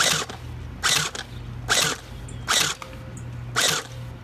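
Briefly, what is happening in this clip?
Electric airsoft rifle firing single shots, each a sharp crack.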